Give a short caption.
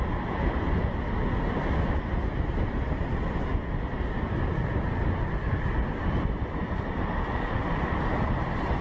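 Motor scooter riding along at road speed, heard from a helmet-mounted camera: heavy wind rumble on the microphone over the engine and tyre noise.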